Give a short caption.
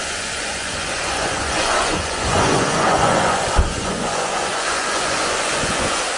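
Pressure-washer water jet hissing as it sprays across the car's foam-covered bodywork, rising and falling as the spray moves.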